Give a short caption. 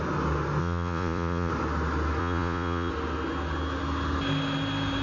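A 2000-watt electric heat gun running, its fan blowing with a steady whir and hum, being tested after its broken heating-element wire was repaired.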